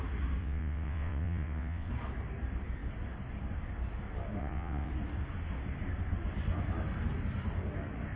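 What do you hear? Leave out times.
Indistinct voices of a gathering of people talking quietly, over a steady low rumble.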